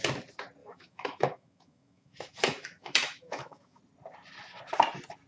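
Cardboard trading-card box handled and opened by hand, its contents pulled out: a run of short, irregular scrapes and rustles of cardboard and wrapper.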